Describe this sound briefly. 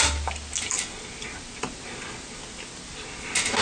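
Close-miked mouth chewing a mouthful of tender pot roast: soft, wet smacks and clicks at irregular intervals, with a few sharper clicks standing out.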